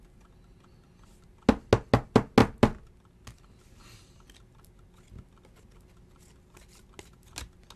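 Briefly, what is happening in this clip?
Hands handling trading cards at a table.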